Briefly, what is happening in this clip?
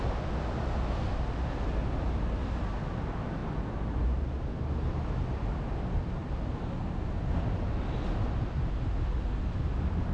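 Steady rumble of a car driving at city speed: tyre and engine noise with some wind on the microphone.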